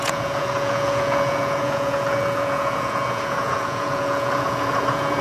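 Bridgeport EZ-Trak CNC knee mill running: a steady motor hum with a steady mid-pitched whine that comes in just after a couple of short clicks at the start and then holds level.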